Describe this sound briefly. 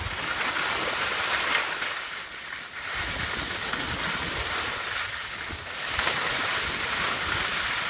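Wind rushing over a phone's microphone.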